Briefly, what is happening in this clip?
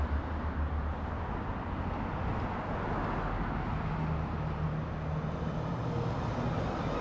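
City street traffic: cars passing one after another with engine hum and tyre noise swelling and fading.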